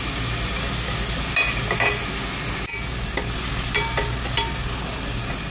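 Wooden spoon stirring fried shallots and garlic-ginger paste in an aluminium pot, giving a few light knocks and scrapes against the metal, over a faint frying sizzle.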